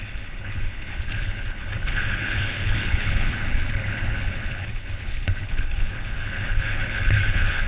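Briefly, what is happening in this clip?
Specialized Stumpjumper mountain bike descending a wet dirt trail.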